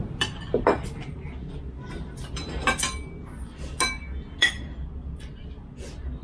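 Metal spoons and forks clinking and scraping against ceramic plates and bowls during a meal: an irregular scatter of sharp clinks, a few of them ringing briefly, loudest around three to five seconds in.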